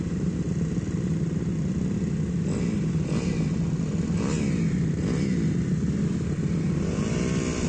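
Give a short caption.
Several dirt-bike engines running together on a start line, blipped and revved up and down.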